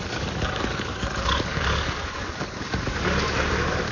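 Kubota M6040SU tractor's diesel engine running steadily as the tractor works the field.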